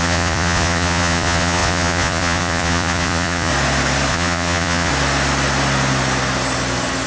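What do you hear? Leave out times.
Femco HL-55S CNC lathe spindle spinning its 24-inch three-jaw hydraulic chuck.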